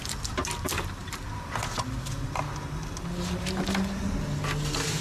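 Scattered light clicks and knocks of a hose and metal bracket being handled and fitted in an engine bay, over a steady low rumble. From about halfway through, a low hum slowly rises in pitch.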